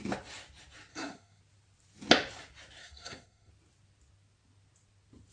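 Kitchen knife cutting raw sheep's liver into cubes and knocking on a wooden cutting board: about four knocks roughly a second apart, the loudest about two seconds in, with soft slicing and rubbing between them.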